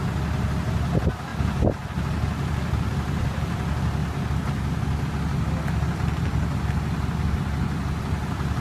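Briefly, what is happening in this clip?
Vehicle engine idling steadily, with a few short knocks.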